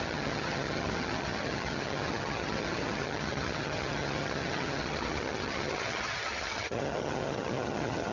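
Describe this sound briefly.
Fast-moving muddy flash-flood water rushing over a road, a steady rush of water.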